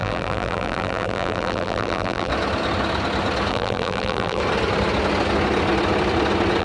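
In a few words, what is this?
truck engine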